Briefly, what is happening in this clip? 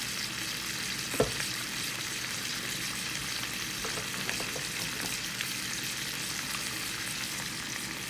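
Sliced potatoes, onions and bell peppers frying in a pan, a steady sizzle with a few short clicks scattered through it.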